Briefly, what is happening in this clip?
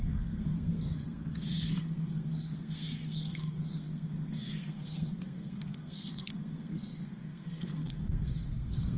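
Small garden birds chirping in quick runs of short high notes throughout.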